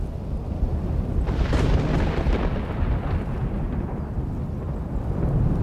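Thunder: a sharp crack about one and a half seconds in that rolls away over the next couple of seconds, over a steady low rumble, with a deeper rumble swelling again near the end.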